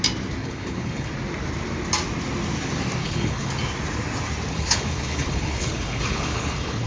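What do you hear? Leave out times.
Homemade steel scissor lift for motorcycles being raised by a hydraulic floor jack pumped by foot, with scattered sharp metallic clicks and clanks from the jack and frame. A steady low rumble runs underneath.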